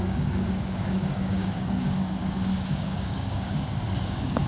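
An engine running steadily with a low hum, with one small click near the end.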